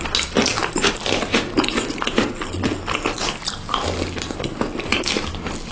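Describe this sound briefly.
Close-miked eating: many crisp bites and chewing of chocolate-coated biscuits and chocolate snacks, with spoon clinks and scrapes on plastic pudding cups.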